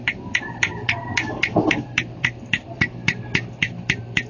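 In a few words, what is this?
connecting rod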